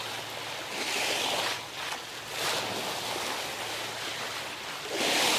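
Sea water rushing and splashing along the hull of a moving trawler, surging louder several times and most strongly near the end, with a faint low steady hum underneath.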